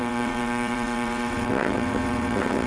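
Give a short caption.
A steady low hum with many even overtones, swelling a little now and then.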